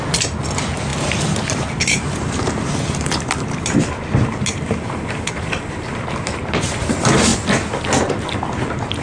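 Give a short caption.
Cat chewing and biting raw salmon, a run of short, irregular clicks and smacks of its mouth on the soft fish.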